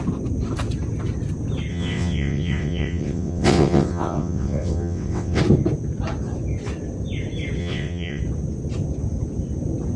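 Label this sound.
bird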